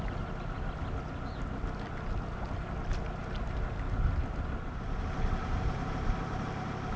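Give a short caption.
A narrowboat engine running steadily in several cut-together stretches, its low hum changing pitch abruptly at each cut.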